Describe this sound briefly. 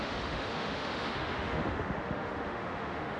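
Fast-flowing floodwater rushing as a steady, dense noise, with wind buffeting the microphone in low thumps.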